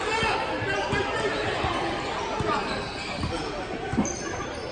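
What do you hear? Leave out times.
Voices of players and spectators calling out over a basketball bouncing on a hardwood court, with many short knocks, all echoing in a large gym.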